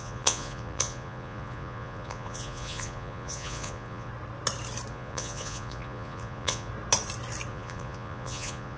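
A utensil stirring shrimp in a thick batter, with a few sharp clinks against the bowl at irregular moments.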